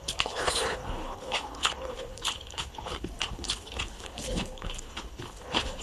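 Close-up chewing and wet mouth smacking of a man eating dal and rice by hand, heard as many short, irregular clicks, along with fingers mixing rice on a steel plate.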